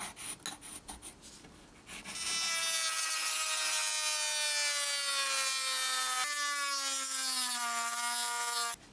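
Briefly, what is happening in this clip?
Handheld rotary tool with a cut-off wheel cutting through a white plastic sheet.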